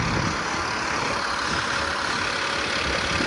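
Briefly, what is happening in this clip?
Steady road traffic at a highway interchange: a continuous stream of vehicles passing, including heavy trucks, the noise swelling and easing as they go by.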